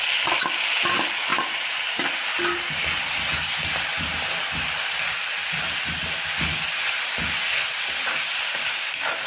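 Chopped tomatoes dropped into hot oil and onions in an iron cheenachatti (wok), sizzling up at once, then frying with a steady sizzle while a steel ladle scrapes and clinks against the pan in repeated stirring strokes.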